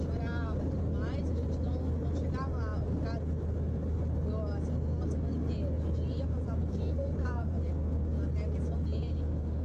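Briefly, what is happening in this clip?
Steady low drone of a Volkswagen Kombi's engine and road noise, heard from inside the cabin while it drives along, with voices talking over it now and then.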